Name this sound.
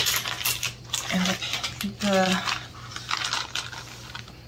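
plastic bag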